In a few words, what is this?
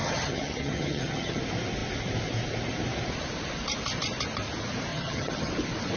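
knife chopping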